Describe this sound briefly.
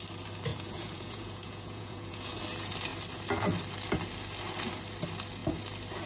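Tortang okra, okra in beaten egg, frying in oil in a pan.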